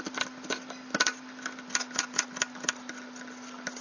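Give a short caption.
A kitchen knife chopping onion on a plastic cutting board in quick, rapid strokes, among knocks and clinks of utensils and dishes.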